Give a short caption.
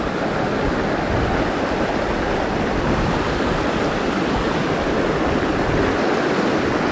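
Creek water rushing steadily over a shallow riffle.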